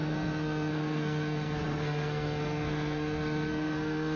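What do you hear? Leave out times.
Bambino kart's small two-stroke engine heard from onboard, running at a steady high pitch.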